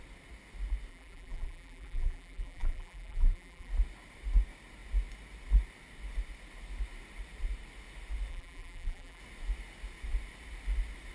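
Low, dull thumps of handling noise on the camera's microphone, coming roughly in step with walking at about one and a half a second. Under them runs a steady hiss of flowing water from an underground stream.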